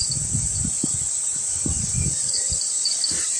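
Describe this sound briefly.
Steady high insect drone, with a pulsing chirp that comes and goes.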